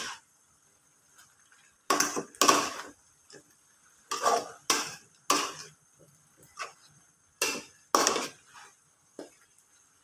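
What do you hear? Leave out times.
Metal spatula clanking and scraping against an aluminium wok as chicken pieces in a green chili sambal are stirred and turned. The sound is irregular sharp knocks in quick clusters, with short pauses between them.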